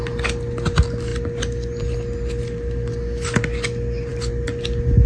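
A stack of cardboard baseball trading cards being flipped through by hand, cards slid off the pack one after another with scattered light clicks and rustles, one sharper click about a second in.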